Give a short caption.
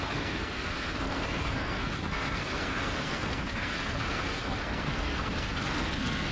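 Steady rush of wind buffeting an action camera's microphone during a fast mountain-bike descent, mixed with tyre noise on a wet dirt trail. The rush dips briefly a few times.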